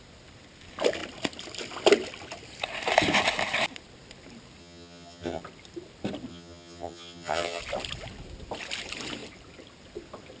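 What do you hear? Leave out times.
Scattered knocks and clatters of handling in an aluminum boat while a small fish is played near the hull.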